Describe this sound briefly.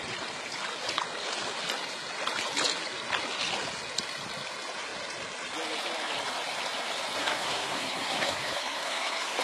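Floodwater running after heavy rain.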